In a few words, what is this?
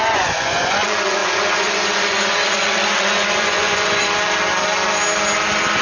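drone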